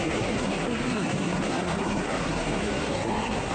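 Tiered decorative fountain: water falling from its bowls and splashing steadily into the basin.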